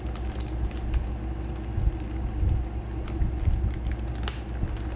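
Plastic soft-bait packet crinkling and crackling as its zip seal is pulled open by hand, in scattered sharp crackles over a steady low hum.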